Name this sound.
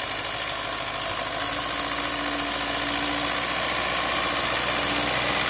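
tractor engine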